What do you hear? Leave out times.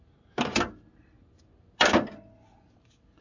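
Steel sockets clinking against each other and the plastic case as they are picked through in a socket organizer.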